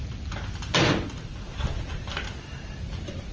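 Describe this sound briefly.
Scattered knocks and clatter of work on wooden wall framing.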